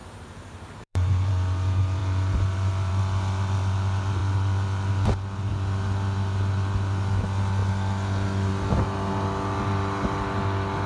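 Small outboard motor pushing an inflatable dinghy, a steady drone that cuts in abruptly about a second in after faint outdoor background noise.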